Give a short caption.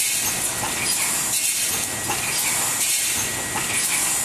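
A 3–6 mm steel wire panel mesh welding machine running.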